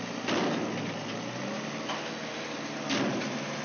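Bell log loader's engine running steadily as its grapple swings a large log over a steel truck bin, with two loud knocks, about half a second in and again about three seconds in.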